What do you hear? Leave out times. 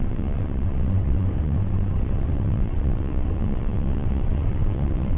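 Car cruising at steady highway speed, heard from inside the cabin: a constant low engine hum over even tyre and road rumble.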